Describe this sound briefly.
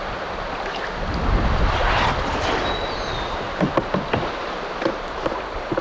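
River water rippling and lapping around a moving canoe, with wind buffeting the microphone a couple of times.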